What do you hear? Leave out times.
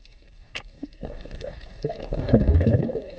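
Underwater sound through a camera housing: a muffled, quiet water bed with scattered clicks.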